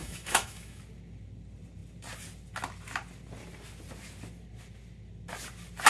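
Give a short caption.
Pistol with a mounted weapon light being drawn from and pushed back into a Phlster Floodlight Kydex inside-the-waistband holster: sharp plastic clicks and snaps come one at a time.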